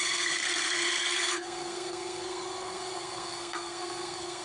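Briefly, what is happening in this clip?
Benchtop band saw ripping a straight cut along an oak board: a steady motor-and-blade hum, with a loud rasping hiss each time the blade is in the wood. The cutting comes in several spells, dropping back to the saw's running hum between them as the board is repositioned.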